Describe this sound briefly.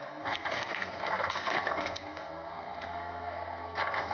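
Side-loader garbage truck's hydraulic cart tipper lifting, dumping and lowering a plastic wheeled trash cart, over a steady mechanical whine. Bagged trash drops into the hopper and the cart clatters against the lift in several sudden knocks.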